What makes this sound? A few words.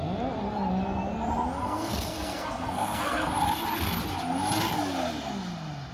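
drift car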